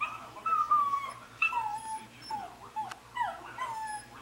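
Newborn baby fussing: a string of about eight short cries in quick succession, each falling in pitch.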